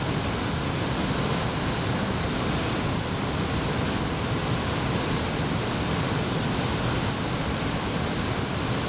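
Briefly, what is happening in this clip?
Mountain waterfall pouring into a rock plunge pool.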